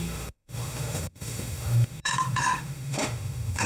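Steel spoon clinking and scraping against an aluminium kadai as cashews are stirred in ghee. The pan rings briefly with each knock. The sound drops out twice in the first second and a half, and the clinks start about two seconds in.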